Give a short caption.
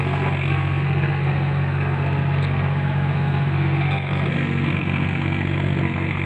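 John Deere 5105 tractor's three-cylinder diesel engine running steadily while working a rotavator, heard from the driver's seat.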